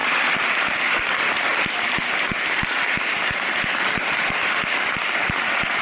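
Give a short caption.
Audience and massed choir singers applauding, a dense steady clapping with the sharp individual claps of someone close by standing out.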